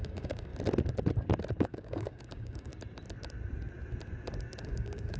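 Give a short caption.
Golf cart driving along a road: wind rumble on the microphone over rapid, irregular rattling clicks from the cart's body and canopy, with a faint steady whine.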